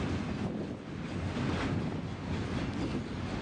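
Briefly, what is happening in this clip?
A train running: a steady rumble with clatter of the wheels over the rails and brief louder metallic streaks now and then.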